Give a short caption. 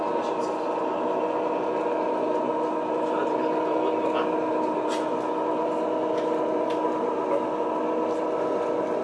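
Motorized projection screen rolling up.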